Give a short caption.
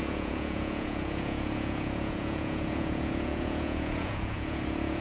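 Small ATV engine running under way, heard from on board while riding.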